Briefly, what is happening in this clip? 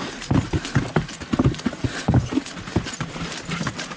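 Horse's hooves clip-clopping at a walk on a dry, sandy and rocky dirt trail, in an uneven run of knocks.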